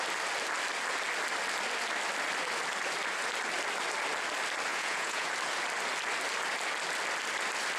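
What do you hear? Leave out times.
Theatre audience applauding steadily, a dense, unbroken ovation of many hands clapping at once.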